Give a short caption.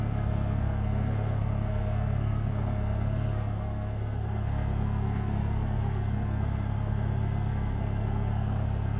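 Three-wheeled truck-mounted forklift's engine running steadily.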